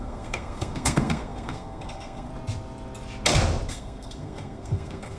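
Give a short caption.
An apartment door being handled.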